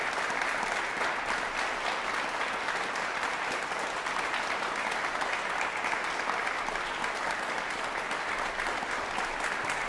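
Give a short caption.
Audience applauding at a steady, even level.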